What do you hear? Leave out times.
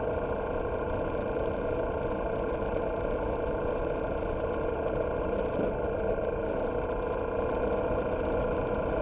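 Motorcycle engine running steadily while riding along at road speed, its engine freshly overhauled.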